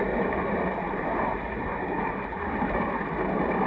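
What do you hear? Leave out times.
Steady rolling rumble and rattle of a large-scale model train car's wheels running over the track, heard from inside the car's wooden body.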